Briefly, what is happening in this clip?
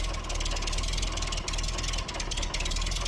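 Case 830 tractor engine starting cold.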